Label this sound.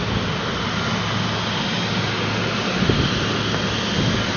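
jet engine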